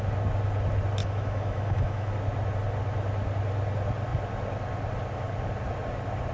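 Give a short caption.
Steady low hum of background noise.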